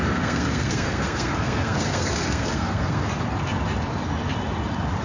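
City street ambience: a steady low hum of traffic with scattered faint clicks.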